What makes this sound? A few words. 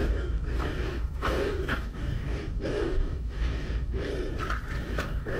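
breathing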